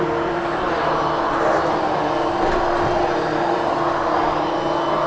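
Corded upright vacuum cleaner running steadily with its brush roll on a freshly cleaned polyester carpet, a constant motor hum and suction rush that swells slightly every few seconds as it is pushed and pulled.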